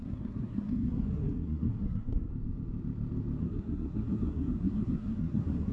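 Outboard motor on a small dinghy running steadily under way, trimmed up for shallow water. There is a single brief knock about two seconds in.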